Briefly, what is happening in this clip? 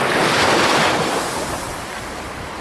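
Ocean surf breaking and washing over rocks.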